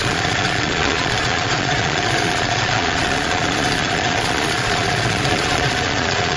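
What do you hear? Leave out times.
Automatic lifting-sling webbing sewing machine running steadily: a continuous mechanical hum with a few steady tones riding on it. A short sharp sound.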